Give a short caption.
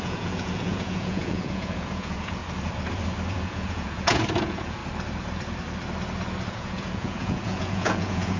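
The original 400 cubic-inch V8 of a 1968 Buick GS 400 idling steadily.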